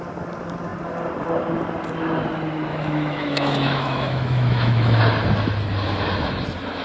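Bombardier Q400 twin-turboprop airliner flying past overhead: its propeller drone grows louder to a peak about four and a half seconds in, the pitch falling steadily as it passes, then fades a little.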